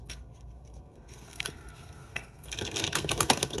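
Tarot cards being shuffled by hand: a few faint clicks at first, then a rapid run of card clicks and slaps from about three seconds in.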